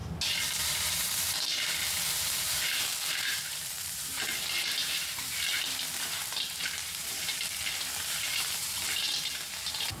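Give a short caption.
Sambal chilli paste and shell-on cockles frying and sizzling in hot oil in a stainless steel wok, with a metal spatula repeatedly scraping and clicking against the wok as they are stirred.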